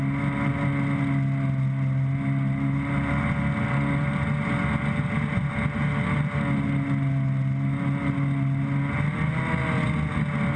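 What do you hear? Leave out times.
Stand-up jet ski's engine running at speed, its pitch dropping and rising again a few times with throttle changes, over the rush of water spray.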